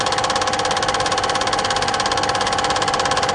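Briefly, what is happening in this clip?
An 8mm cine projector running, giving a steady mechanical whirr with several fixed hum tones.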